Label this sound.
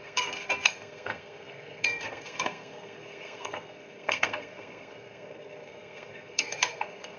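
spatula stirring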